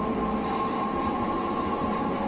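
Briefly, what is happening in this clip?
Iyotetsu streetcar heard from inside the car as it runs along street track: a steady running noise with a whine from the drive that rises slowly in pitch as the tram picks up speed.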